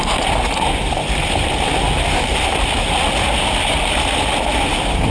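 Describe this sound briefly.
Cross-country skis sliding over snow: a steady hiss.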